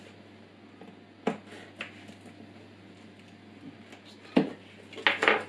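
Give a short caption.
Utility knife scraping and slicing the packing tape on a cardboard box, with scattered knocks and clicks of the box and knife against the workbench.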